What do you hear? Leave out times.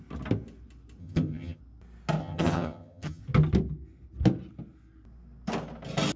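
Repeated knocks and clatter of plastic and wire refrigerator racks and drawer holders being pulled out, with a DeWalt cordless impact driver running on a screw in short bursts.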